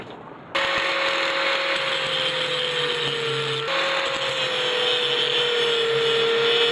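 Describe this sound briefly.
Angle grinder grinding down fresh welds on a steel clamp.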